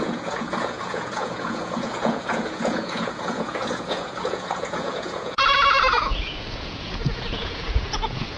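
Small soft clicks and chewing noises from a litter of puppies eating together out of one bowl. About six seconds in comes a young goat's loud, quavering bleat lasting about a second, and another bleat starts right at the end.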